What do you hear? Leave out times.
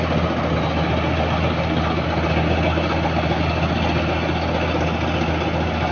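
Diesel engine of a self-propelled rice combine harvester running steadily while it cuts and threshes paddy. A constant low engine drone sits under a steady mechanical rush from the working machinery.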